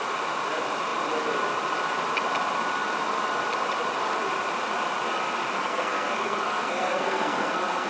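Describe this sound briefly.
Model train running along the track: a steady whir of the locomotive's motor and wheels on the rails, with a few faint clicks.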